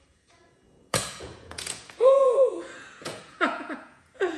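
A party cracker going off with a sharp pop about a second in, small prizes clattering and tapping onto the wooden table, then a loud, drawn-out surprised "ooh" and short laughs.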